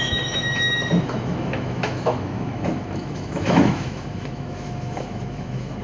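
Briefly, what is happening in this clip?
SRT Red Line electric train standing at the platform with a steady low hum.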